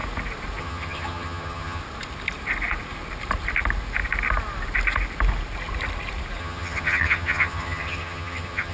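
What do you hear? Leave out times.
Water splashing and lapping at the bow of a paddled boat in small, irregular splashes, over a low steady rumble.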